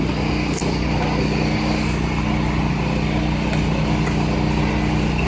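A motor or engine running steadily off-camera, a low even hum, with one sharp click about half a second in.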